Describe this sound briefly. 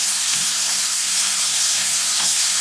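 Potato slices deep-frying in a wide pan of hot oil: a steady, dense sizzle.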